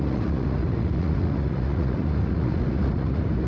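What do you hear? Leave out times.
Steady road and engine rumble heard from inside a moving car's cabin at highway speed.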